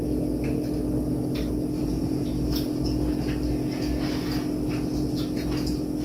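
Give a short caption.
Light, scattered clicks and taps of forks on plates as two people eat, over a steady low hum.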